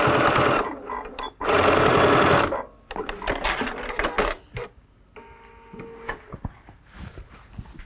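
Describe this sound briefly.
Electric sewing machine stitching through layers of quilted fabric, running in short bursts.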